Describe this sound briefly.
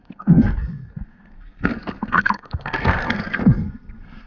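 Water sloshing, splashing and gurgling against a boat hull in irregular bursts, heard from a camera bobbing in and out at the waterline.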